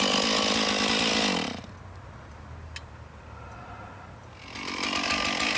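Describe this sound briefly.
Stihl chainsaw cutting through a dense madrone hardwood log. The engine revs up and runs steadily under load.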